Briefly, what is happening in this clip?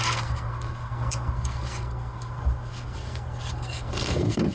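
Light metallic clicks and rattling of a steel body-grip trap being handled.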